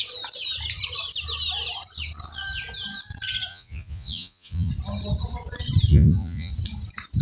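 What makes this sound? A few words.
chicks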